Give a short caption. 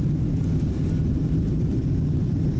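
Boeing 777-200 jet engines and takeoff roll heard from inside the cabin.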